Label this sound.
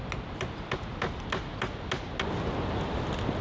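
hammer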